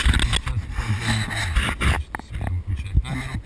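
Inside a car rolling slowly over a rough, wet dirt lot: a loud burst of knocks and rushing noise for about two seconds over the low hum of the engine, then a few lighter knocks.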